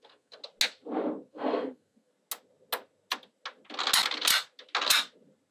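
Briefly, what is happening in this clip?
Small magnetic metal balls clicking sharply as strips of them are snapped into place against one another, at irregular intervals, with short stretches of dense rattling as clusters of balls roll and shift.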